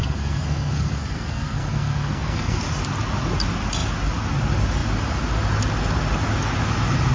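Steady rumble of road traffic, with a few light clinks of a metal spoon against a plastic bowl around the middle.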